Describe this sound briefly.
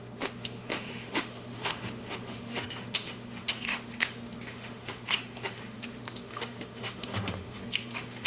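Close-miked eating: chewing with many sharp, crisp crunches and mouth clicks from bites of potato chips and a sub sandwich, over a faint steady low hum.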